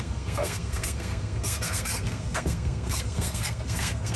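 Felt-tip marker scratching across paper in short, uneven strokes as a signature is written.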